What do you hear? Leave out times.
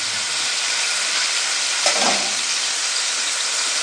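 Chicken pieces sizzling in hot oil in a pan: a steady frying hiss.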